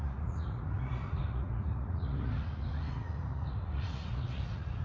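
A few short, harsh bird calls over a steady low outdoor rumble.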